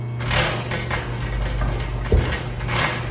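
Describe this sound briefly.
Homemade 100 lb leaf-spring power hammer running with a steady motor hum while its ram strikes a wooden block held on the lower die. The blows come irregularly: a single knock early on.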